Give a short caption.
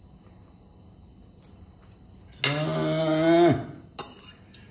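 Light clicks and taps of a fork against a styrofoam takeaway box and plate.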